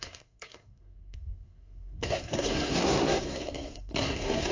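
Costume jewelry being handled: a few light clicks, then from about two seconds in a continuous rustling and clinking as chains and beads are rummaged and pulled apart, with a brief pause near the end.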